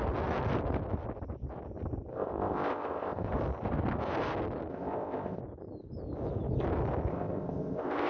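Wind buffeting a phone's microphone in gusts, a heavy rumbling rush that rises and falls, easing for a moment around the middle.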